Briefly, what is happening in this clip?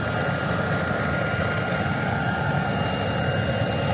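Rotary melting furnace firing: a steady, loud rush of burner flame and blower air that holds even throughout.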